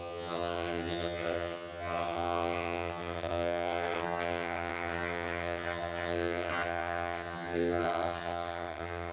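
A basketball bouncing on a wooden sports-hall floor during play, mixed with players' footsteps and voices, all echoing in the large hall.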